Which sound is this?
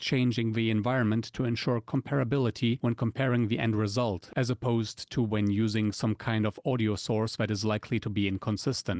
Speech > Solo speech
Voice for Audio Recording Test Comparison
Voice recording for testing recording setups. "This is an audio recording of my voice for audio recording testing purposes so that it can be played back on an audio playback device to ensure a consistent audio subject while changing the environment to ensure comparability when comparing the end result, as opposed to when using some kind of audio source that is likely to be inconsistent."
speaking, talking, vocal